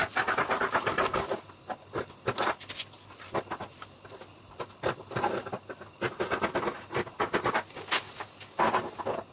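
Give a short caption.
Fabric scissors cutting through fabric along a paper pattern: irregular runs of short snips with brief pauses between them.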